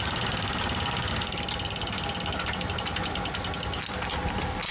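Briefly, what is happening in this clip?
Fast, even ratchet-like clicking of a small metal mechanism.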